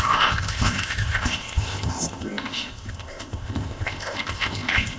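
Sorrel drink poured from a jug over ice cubes in glasses: faint liquid splashing and trickling, with a few brief splashes or ice clinks.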